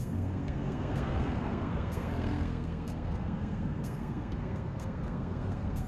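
Wind rushing over the microphone of a handlebar-mounted camera on a moving bicycle: a loud, steady low rumble, with scattered sharp clicks.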